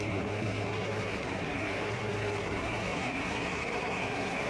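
Motor vehicle engine humming steadily on a rain-wet street, over the hiss of rain and wet road, slowly getting louder.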